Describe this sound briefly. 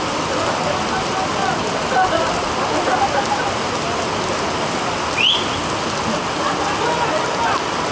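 Heavy rain falling steadily, with faint distant shouting from players.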